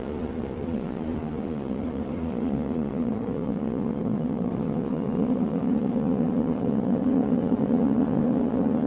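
Subway train approaching through the tunnel: a steady low rumble that grows gradually louder.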